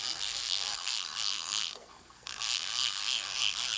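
River current and wind around a wading angler: a steady rushing hiss that drops out briefly about halfway through.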